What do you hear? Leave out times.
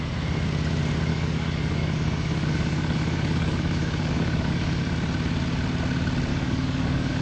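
2020 Harley-Davidson Road Glide Limited's Milwaukee-Eight 114 V-twin running at a steady cruise while riding.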